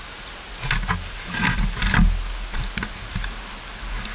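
Camera handling noise: a scattered run of clicks, rubs and knocks as the small action camera is moved about. Faint steady hiss underneath.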